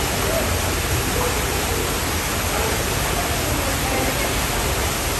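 Steady, even rushing hiss, like running water or an air handler, with a faint murmur of distant voices.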